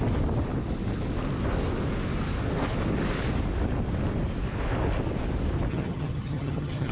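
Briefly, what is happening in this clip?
Strong wind rumbling on the microphone over choppy sea water rushing around a boat's hull, with the boat's engine running underneath.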